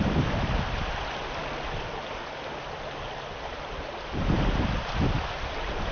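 Shallow river water rushing over a gravel bar, a steady hiss, with low gusts of wind buffeting the microphone at the start and again from about four and a half seconds in.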